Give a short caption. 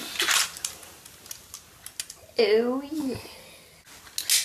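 Small plastic clicks from a child handling a toy foam-dart blaster.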